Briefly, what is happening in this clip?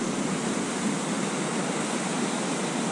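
A small stream running over rocks: a steady rushing of water.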